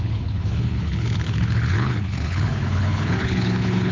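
Monster truck engine running loud and steady, its low drone rising a little in pitch about three seconds in.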